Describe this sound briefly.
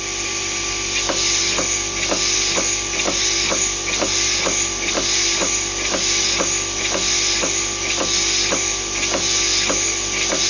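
Brass overhead-crank model steam engine running on compressed air.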